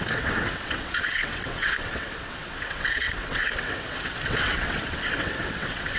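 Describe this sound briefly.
Ice-climbing gear working on snow-covered ice: irregular clicks, taps and scrapes of ice-axe picks and crampons against hard frozen snow and ice, mixed with rustling of climbing clothing.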